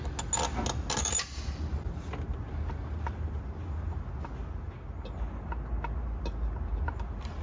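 Light metal clinks and ticks of new cylinder head bolts and washers being handled and set into the bolt holes of the cylinder head. A quick cluster of sharp clinks comes about a second in, then faint scattered ticks.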